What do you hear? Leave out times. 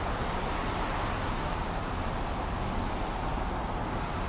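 Car driving on wet city streets: steady tyre and road noise with a strong low rumble.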